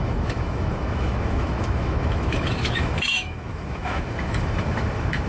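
Light clicks and clinks of hard objects being handled, a quick run of them ending in one sharp, loud clink about three seconds in.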